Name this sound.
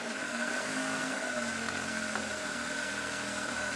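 snowmobile engine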